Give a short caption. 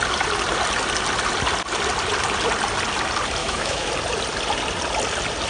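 Small forest brook running over shallow riffles: a steady babble of running water.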